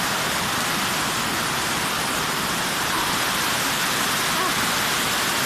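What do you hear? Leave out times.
Shallow waterfall cascading down sloping rock slabs: a steady rush of water.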